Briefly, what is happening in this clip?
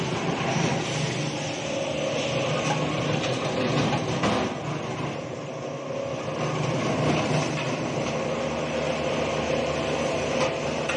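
Licorice root diagonal slicing machine running and cutting roots fed into it, a steady mechanical hum and rattle.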